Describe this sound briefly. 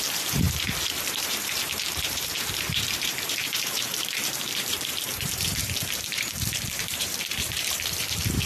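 Steady rain falling on wet ground and puddles, with many close drop ticks, and a few dull low thumps.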